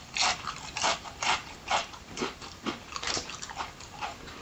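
Crunchy chips being chewed with the mouth close to the microphone, a steady run of crunches about two a second that fade near the end.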